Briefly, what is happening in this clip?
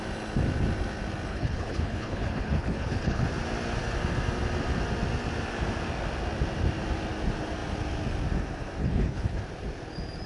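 Motorcycle riding in traffic.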